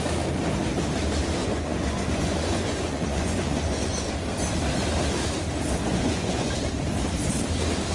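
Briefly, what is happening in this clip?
Freight train led by two CN diesel locomotives passing close by: the horn sounds a long blast, a short one and another long one.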